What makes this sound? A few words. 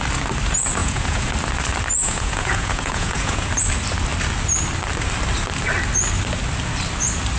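bird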